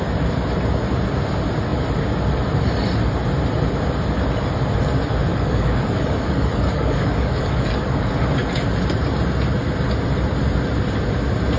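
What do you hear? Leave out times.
Steady low roar of a jet airliner's engines and rushing air heard inside the passenger cabin on approach to landing.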